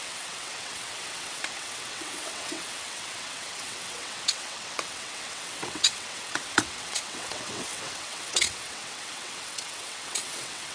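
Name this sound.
campfire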